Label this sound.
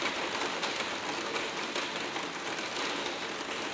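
rain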